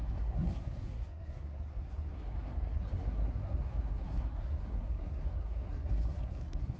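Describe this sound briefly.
City bus running, heard from inside: a steady low engine and road rumble with occasional light rattles.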